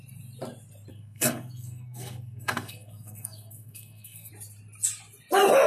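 Two folding cleaver knives being handled and closed: two sharp metallic clicks about a second apart, with lighter taps between, as the blades are folded shut. A loud, short vocal sound comes near the end.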